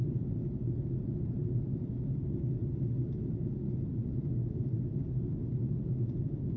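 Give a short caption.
Steady low rumble of engine and airflow noise heard inside the passenger cabin of an Airbus A330-300 airliner with Rolls-Royce Trent 700 engines, unchanging throughout.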